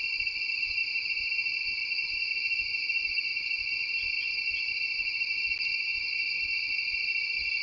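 Steady chorus of night insects: a continuous high-pitched trilling in two bands that never breaks, with a few faint chirps about four seconds in.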